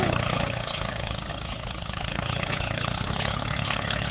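Diesel tractor engine idling steadily with a low, even throb, just after starting up.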